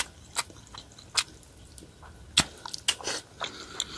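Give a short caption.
A person eating rice and fried rohu fish curry by hand, close to the microphone: steady chewing and wet mouth sounds with many sharp, irregular crunches.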